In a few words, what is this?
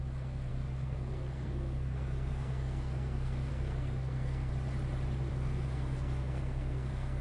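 boat engine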